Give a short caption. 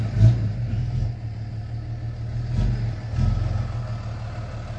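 Tow truck engine running steadily as it pulls a mobile home.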